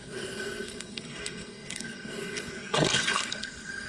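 A small largemouth bass splashing into the water once, about three seconds in, as it is dropped back over the side of the boat. Before that, only faint water lapping and handling noise.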